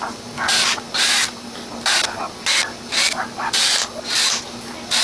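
Cordless drill boring small holes in a flat dust-shoe plate in a series of short, separate bursts, about a dozen in all, each a brief hiss.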